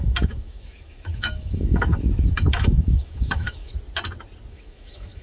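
Lug wrench on a car wheel's lug nuts: a string of sharp metallic clicks and ticks as the nuts are worked loose, over a low rumble in the first half.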